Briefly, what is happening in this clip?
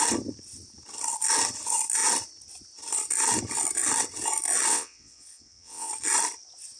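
Round hand stone rubbed back and forth over dry pigeon peas on a flat grinding stone, splitting the seeds in two under light pressure: a regular run of gritty scraping strokes.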